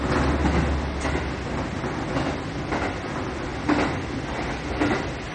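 Diesel railcar running slowly, heard from inside the car, its wheels knocking irregularly over points and rail joints, with the loudest knock about three and a half seconds in. A low drone under the running noise drops away about half a second in.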